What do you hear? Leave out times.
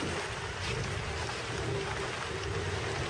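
Steady rush of wind noise on the microphone with an uneven low rumble, as a plastic kayak is dragged over sand through brush.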